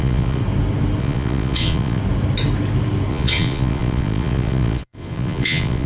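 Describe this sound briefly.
A spoon and fork clink against a plate as someone eats: four separate clinks.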